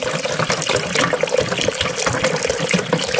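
Water pouring in a steady stream into a pot of liquid soup base, splashing into the liquid. It stops abruptly shortly before the end.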